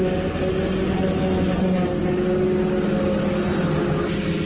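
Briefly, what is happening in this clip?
Claas Jaguar 960 self-propelled forage harvester running under load while chopping grass: a loud, steady engine and chopper drone with a pitched hum.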